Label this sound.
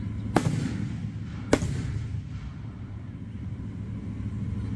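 fireworks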